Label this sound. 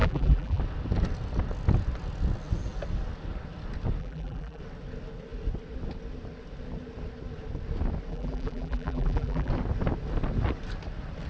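wind noise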